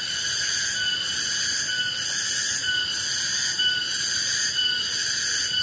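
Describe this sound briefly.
Chorus of tropical forest insects.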